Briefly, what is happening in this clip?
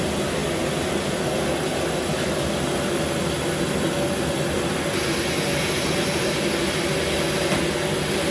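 Steady low roar of a large gas burner firing under a big cooking pot of rice.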